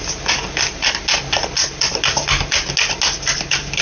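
Tarot cards being shuffled by hand: a quiet, even run of crisp card clicks, about five a second.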